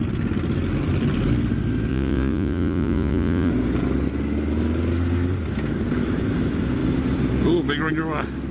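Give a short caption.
Honda CB1100SF X-Eleven's inline-four engine pulling through the gears: its pitch climbs and drops back at each gear change, several times over, under steady wind noise.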